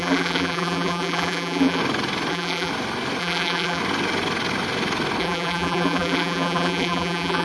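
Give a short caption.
MH-53E Sea Dragon helicopter taxiing with its main rotor turning: a loud, steady mix of rotor noise and turbine whine from its turboshaft engines, with another helicopter's rotors turning close by.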